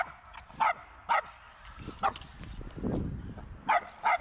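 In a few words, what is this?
dog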